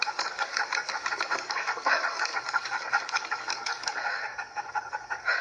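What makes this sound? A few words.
panting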